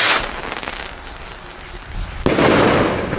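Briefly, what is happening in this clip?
Silver firework rocket.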